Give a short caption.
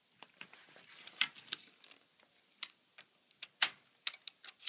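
Folding-kayak frame being assembled by hand: an irregular string of sharp clicks and knocks as frame tubes and ribs are fitted and snapped together.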